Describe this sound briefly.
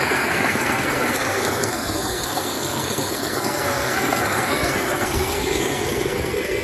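A small rocky woodland brook flowing over and between boulders, a steady rush of water.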